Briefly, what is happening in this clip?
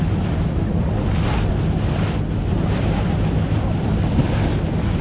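Wind buffeting the microphone over water washing and splashing against a boat's hull, a loud steady noise.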